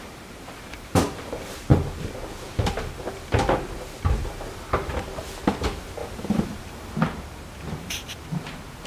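Footsteps climbing wooden stairs and walking across a hardwood floor: a knock about every three-quarters of a second from about a second in, dying away after about seven seconds.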